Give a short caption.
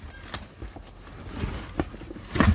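Rummaging in a dumpster packed with cardboard boxes and plastic bags: cardboard scraping and crackling under the feet and hands, with a few dull thumps.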